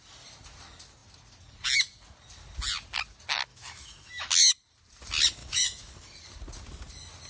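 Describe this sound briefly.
A flock of sun conures screeching: many short, high-pitched calls in quick runs, with a few brief lulls.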